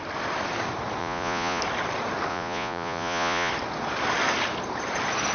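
A steady rushing noise, with a couple of faint ticks.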